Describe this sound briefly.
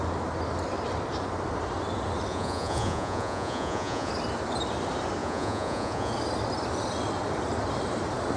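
Steady outdoor background ambience: a low, even drone with faint, short high chirps scattered through it.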